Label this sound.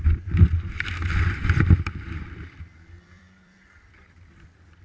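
camera handling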